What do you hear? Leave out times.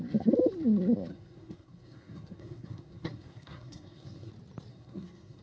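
Dove cooing.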